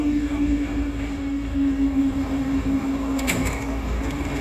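Level crossing barrier mechanism humming steadily as the barrier booms rise. A brief clank comes about three seconds in.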